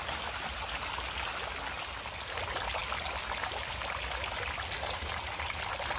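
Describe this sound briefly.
Heavy rain pouring steadily.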